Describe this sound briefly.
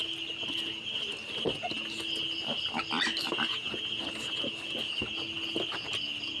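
Sow and newborn piglets grunting and shuffling, with scattered knocks and scuffs, over a steady, finely pulsing high chirping of insects.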